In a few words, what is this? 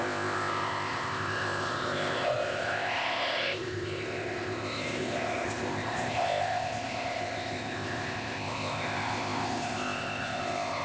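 woodworking machine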